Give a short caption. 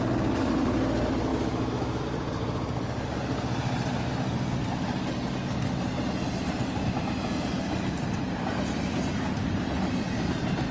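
BNSF diesel freight locomotive approaching and passing close by.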